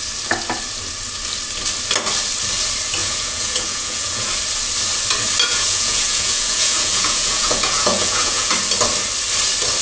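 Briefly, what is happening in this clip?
Sliced onions sizzling in oil in a pressure cooker as they are sautéed with salt, stirred with a steel slotted spoon. Scattered clicks and scrapes of the spoon against the pan sound over the steady sizzle, which grows slightly louder.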